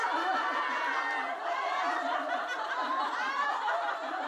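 A laughter yoga group laughing together on cue, many voices overlapping in a steady, continuous din of deliberate exercise laughter.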